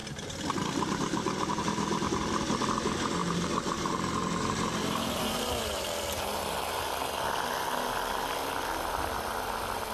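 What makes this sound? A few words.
outboard motor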